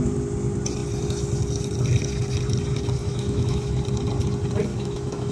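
EVOACAS table-top coffee machine working through a latte cycle with milk powder: a steady motor hum, joined about half a second in by a high hiss.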